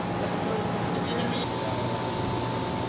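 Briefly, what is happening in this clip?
Steady mechanical hum and rush in a large hangar.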